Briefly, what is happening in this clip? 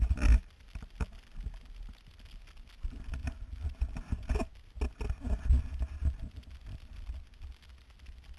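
Wind buffeting the camera's microphone in uneven gusts, mixed with handling knocks and rustling.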